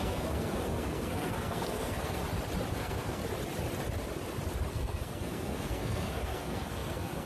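Surf washing against the rocks of a jetty, a steady wash with no distinct breaks, while wind buffets the microphone.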